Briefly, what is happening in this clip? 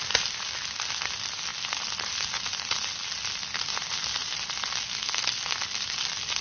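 Beef short ribs searing under a handheld butane blowtorch in a steel frying pan: a steady noise of torch flame and sizzling fat, with scattered crackles.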